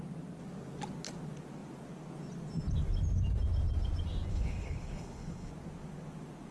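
Wind buffeting the microphone in a low rumbling gust for about two seconds, starting about two and a half seconds in, while a songbird sings a short run of high notes that step down in pitch. There are two sharp clicks a little over half a second in.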